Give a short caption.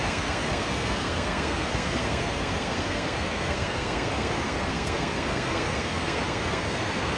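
Steady rush of water falling at the Marmore Falls, a dense even noise with no breaks.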